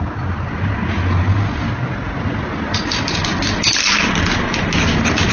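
Aerosol spray paint can giving a run of short hissing bursts through a stencil, starting about three seconds in, the loudest lasting about half a second.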